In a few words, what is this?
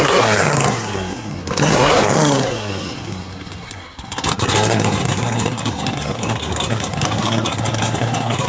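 car engine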